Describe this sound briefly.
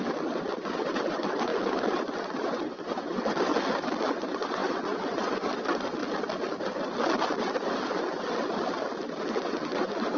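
Strong wind buffeting the camera microphone: a steady, rushing roar with no break.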